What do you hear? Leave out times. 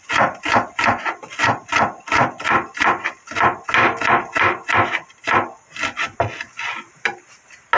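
Kitchen knife slicing a green onion on a bamboo cutting board.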